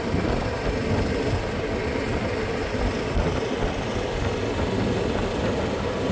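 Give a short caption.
Steady rumble of a vehicle driving along a paved road, with wind buffeting the microphone.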